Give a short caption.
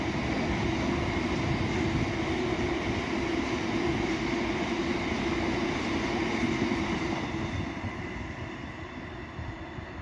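A freight train of cement hopper wagons passes on the line.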